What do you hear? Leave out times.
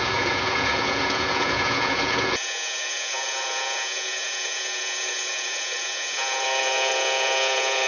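Milling machine running with an end mill cutting the edge of a cast aluminium puck.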